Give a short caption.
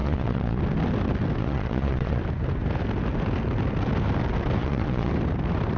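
Steady, loud wind rumble on a camera microphone riding on a moving vehicle, mixed with road noise.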